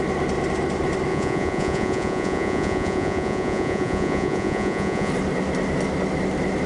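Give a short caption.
Diesel locomotive engine running steadily under a high whine.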